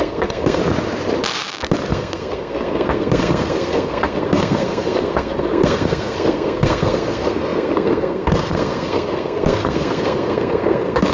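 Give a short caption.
A 90-shot consumer fireworks cake with 22 mm tubes firing in a steady barrage.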